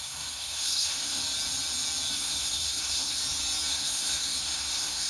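Handheld angle grinder working against the steel frame of an International Scout II chassis, a loud steady grind stripping the frame ahead of sandblasting. It grows louder about half a second in and cuts out near the end.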